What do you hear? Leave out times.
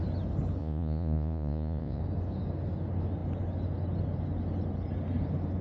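Steady low hum of port and ship machinery across the water, over an even outdoor background noise, with a few faint high chirps.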